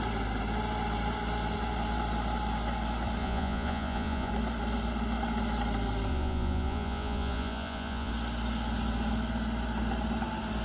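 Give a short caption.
Heavy earthmoving machine's diesel engine running steadily and loudly.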